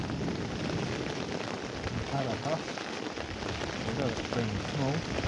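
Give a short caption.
Steady rain falling on a fishing shelter and waterproof clothing.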